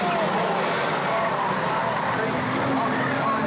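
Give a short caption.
A pack of saloon stock car engines racing together, their pitch rising and falling as drivers rev on and off the throttle round the oval.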